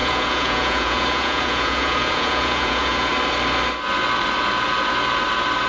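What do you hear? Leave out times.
Gearhead milling machine running steadily, its gear train giving a constant multi-tone whine over a low hum, while an end mill takes a slow finishing pass along an aluminium plate.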